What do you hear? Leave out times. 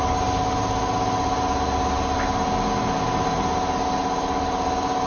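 Compressed-air paint spray gun hissing while spraying, over a steady motor drone with several fixed tones.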